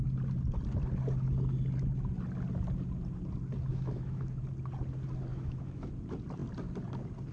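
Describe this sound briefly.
Kayak being paddled, with irregular splashes and drips of water from the paddle over a steady low hum.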